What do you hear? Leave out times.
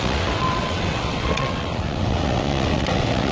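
Wind buffeting the microphone over the steady wash of surf on a sandy beach.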